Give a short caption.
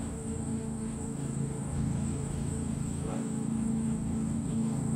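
Steady low hum and a steady high-pitched whine in the background, with a couple of faint light ticks as a titanium axle nut is threaded by hand onto the anti-seize-greased rear axle.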